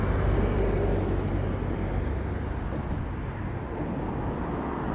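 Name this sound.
traffic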